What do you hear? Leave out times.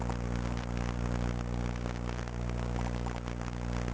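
Small engine of an RC car, heard from on board, idling steadily at one even pitch with the car at rest.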